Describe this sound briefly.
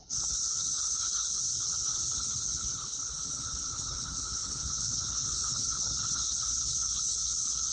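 Chorus of Brood X periodical cicadas.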